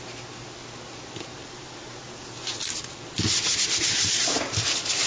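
Sheets of patterned cardstock sliding and rubbing against each other and the base paper as they are handled into place, starting about three and a half seconds in after a single sharp tick.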